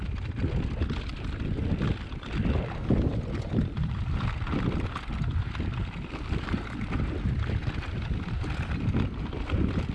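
Wind buffeting the microphone in uneven gusts, over the low rumble of a mountain bike riding a rough, roadless track.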